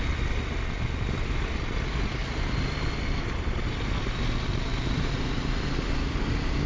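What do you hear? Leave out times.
Husqvarna Norden 901's parallel-twin engine running steadily at road speed, under a heavy, even rush of wind on the microphone.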